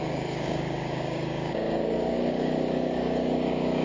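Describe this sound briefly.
Small gasoline engine of a 150-GPM portable water pump running steadily under load.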